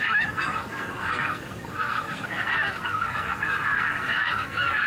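A flock of wild geese calling, many honks overlapping in a continuous chorus.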